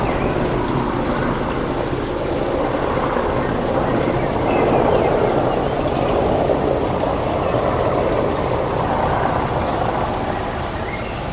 Culver Brook Exeter UK - Culver Brook and Helicopter
This recording was made using a Zoom H4N. The recorder was positioned on the footbridge near the weir. The nature sounds were overlaid by a military helicopter passing overhead. This recording is part of a series of recordings that will be taken across the landscape, Devon Wildland, to highlight the soundscape that wildlife experience and highlight any potential soundscape barriers that may effect connectivity for wildlife.